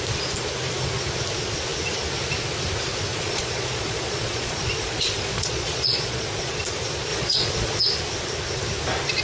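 Lesser goldfinches at a thistle sock feeder giving short, high chirps: about six single notes from about halfway in, then a quick little run of notes near the end, over a steady low background hum.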